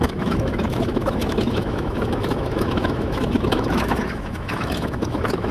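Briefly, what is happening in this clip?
John Deere tracked excavator running while its bucket and thumb crush and drag mobile-home demolition debris: a steady engine drone under continual cracking and crunching.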